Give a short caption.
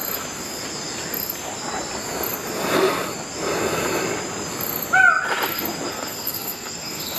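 Male Twelve-wired Bird-of-Paradise giving its courtship call.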